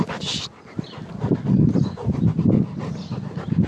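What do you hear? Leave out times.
Rottweilers panting right at the microphone in irregular bursts, with a few sharp knocks as they push against it.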